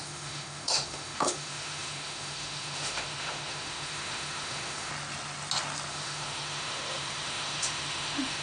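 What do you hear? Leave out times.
Green beans stir-frying in a metal wok with a little water added.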